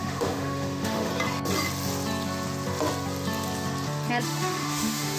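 Soaked basmati rice sizzling as it is stir-fried in hot oil and ghee with whole spices, being roasted before water is added. A metal spatula scrapes through it and knocks against the pot a few times.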